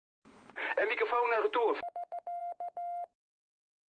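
A short voice clip with a thin, radio-like sound, then a single-pitch beep tone keyed on and off in short and long elements, sent like Morse code, ending a little past three seconds in.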